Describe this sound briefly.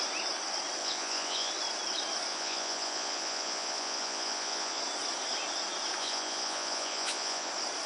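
Steady, high-pitched, rapidly pulsing chorus of insects.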